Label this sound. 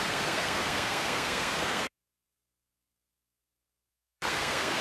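static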